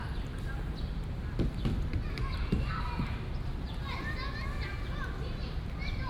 in the Park, Traffic sound, sound of birds, Child
10 April 2017, ~16:00